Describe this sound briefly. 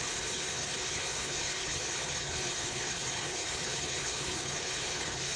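Glassblowing bench torch burning with a steady, even rushing noise that does not change.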